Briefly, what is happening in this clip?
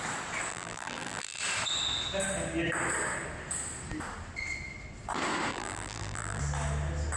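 Table tennis ball clicking back and forth off the bats and the table in rallies, with short pauses between points, echoing in a large hall.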